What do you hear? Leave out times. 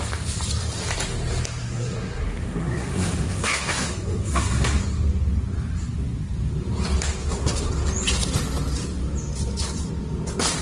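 Kittens playing in a fabric play tunnel: scattered rustles and scrabbling clicks against the tunnel.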